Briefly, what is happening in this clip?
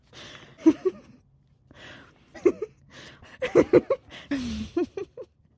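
People laughing in several bouts of quick, rhythmic bursts, with short pauses between the bouts.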